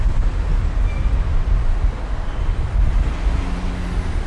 leipzig lindenau, karl-heine-straße ecke zschochersche straße
karl-heine-straße ecke zschochersche straße: eine vielbefahrene kreuzung zwischen verkehrslärm und momenten urbaner stille. autos, straßenbahnen, räder als urbane tongeber.
Leipzig, Deutschland, 31 August 2011